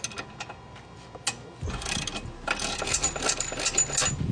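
Socket ratchet wrench clicking as it loosens a nut, with a few single clicks at first and a quick run of clicks in the last couple of seconds. The nut is being loosened to give slack to a drive chain that is too tight.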